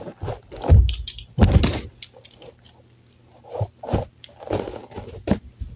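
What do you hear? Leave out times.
Scattered knocks and rustles from a person moving about.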